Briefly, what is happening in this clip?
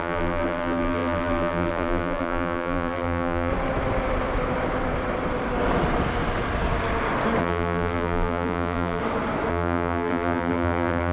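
Lyric Graffiti e-bike's electric motor whining steadily under wind and tyre noise.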